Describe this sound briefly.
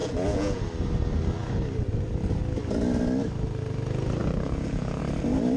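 2015 KTM 250 XC's two-stroke engine being ridden on a dirt trail.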